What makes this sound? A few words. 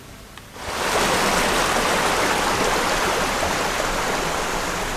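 stream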